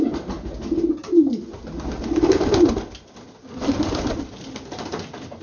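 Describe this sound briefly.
Domestic pigeons cooing, with repeated low, overlapping coos running on throughout.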